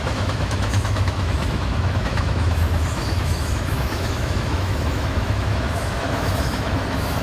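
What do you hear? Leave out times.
Cars of a double-stack intermodal freight train rolling past with a steady low rumble and wheels clicking over rail joints.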